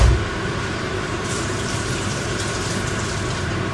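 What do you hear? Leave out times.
Steady low hiss and hum from the stovetop as a rolled omelette cooks in a nonstick frying pan.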